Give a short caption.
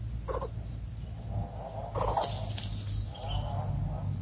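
Steady high-pitched insect drone.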